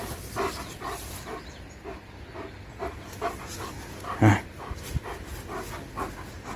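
German Shepherd panting steadily, about two breaths a second, after running after its ring toy. About four seconds in there is one louder, deeper short sound.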